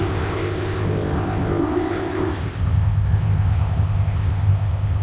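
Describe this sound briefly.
Polaris RZR Pro XP Turbo side-by-side's turbocharged twin-cylinder engine running under throttle on the trail, its revs rising and falling steadily.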